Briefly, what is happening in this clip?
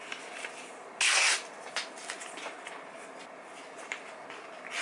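Freshly sharpened kitchen knife slicing through glossy magazine paper.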